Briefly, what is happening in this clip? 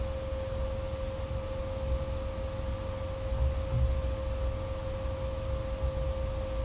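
A steady, unwavering hum at one pitch, over a low rumble.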